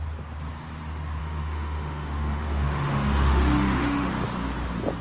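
Single-deck diesel bus pulling away and accelerating past, its engine note rising and loudest a little past halfway, with a swish of tyres on a wet road.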